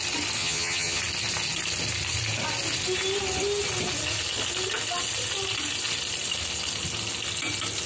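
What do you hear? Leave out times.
Chicken pieces sizzling as they fry in butter in an enamel pan, the sizzle easing gradually after the heat is turned down. Metal tongs click against the pan now and then as the pieces are picked up and lifted out.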